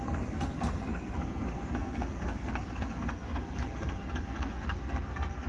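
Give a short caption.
AGE-30 diesel-electric locomotive chugging as it pulls away from the station, its engine giving a steady low pulsing beat.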